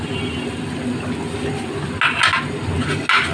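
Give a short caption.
A cooking utensil knocking against a steel wok while fritters are turned in hot oil.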